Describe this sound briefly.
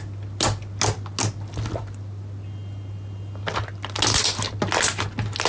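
Thick green slime squeezed, pressed and folded by hand, giving irregular clusters of sharp crackling pops and clicks.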